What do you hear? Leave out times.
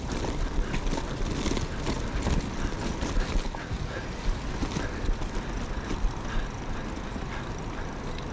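Mountain bike rattling over a stony track: a dense, irregular clatter of many small knocks from the bike on loose rocks, over a steady low rumble.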